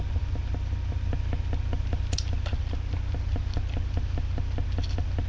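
Steady low hum with faint, fast, regular ticking, about six or seven ticks a second, and a couple of small clicks.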